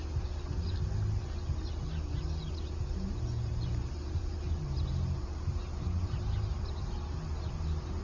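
Outdoor ambience: a steady low rumble with faint, scattered high bird chirps over it, and a thin steady high-pitched tone.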